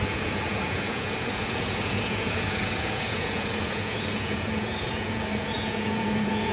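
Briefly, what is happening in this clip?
Pesa 48WE electric multiple unit running past the platform as it pulls into the station: a steady rumble of wheels on rail with a steady electric whine from its drive.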